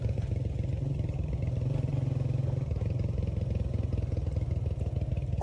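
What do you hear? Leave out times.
Small motorcycle engine running steadily under way on a dirt track.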